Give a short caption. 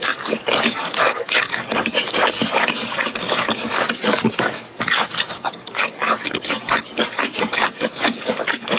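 Close-up wet eating sounds of spicy ramen noodles and octopus: slurping and chewing with a dense, continuous run of smacks and clicks.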